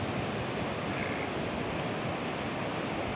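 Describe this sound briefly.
Steady ocean surf breaking on the beach, with wind buffeting the microphone.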